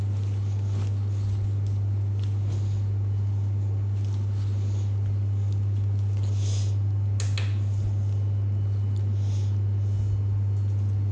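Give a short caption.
Steady low hum with a few sharp knocks and clatters over it.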